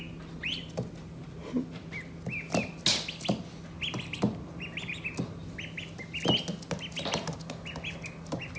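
Ducklings peeping in quick runs of short, high chirps, with scattered sharp clicks in between and a steady low hum underneath.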